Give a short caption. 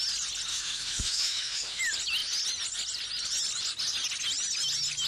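Loud, dense chorus of many small songbirds chirping and twittering over one another, high-pitched, with quick runs of short repeated notes now and then. It is a bird-catcher's lure recording of noisy small birds, used to call wary birds down.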